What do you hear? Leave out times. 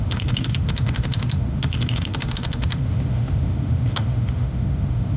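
Keys of an HHKB Professional 2 with lubed Topre switches being pressed in runs of a dozen or so keystrokes with short pauses between, over a low steady hum. The alpha keys sit on stock 45 g domes, and the modifiers and spacebar on heavier, about 60 g, BKE Redux domes.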